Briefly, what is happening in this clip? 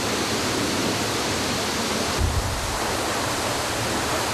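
Water gushing from a sheared-off fire hydrant in a tall geyser: a loud, steady rushing hiss of high-pressure spray falling back onto the ground and a car.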